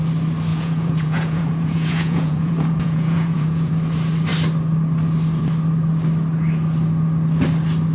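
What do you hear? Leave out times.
Bedding being handled as a bed is made: a comforter shaken out and pillows set in place, giving several soft fabric swishes, over a steady low hum.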